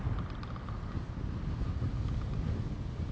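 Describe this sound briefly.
Steady low rumble of a vehicle driving, with road and wind noise.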